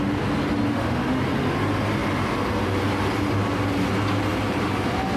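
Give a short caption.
Steady rumble of a vehicle in motion or of traffic, with a low hum running through it.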